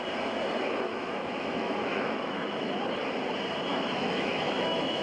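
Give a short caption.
Steady, loud roar of Blue Angels F/A-18 Hornet jet engines as the jets fly the demonstration.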